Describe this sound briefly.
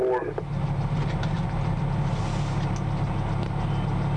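Fire engine's diesel engine droning steadily, heard from inside the cab.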